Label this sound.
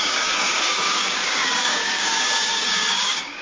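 power tool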